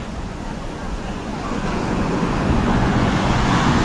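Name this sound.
ocean waves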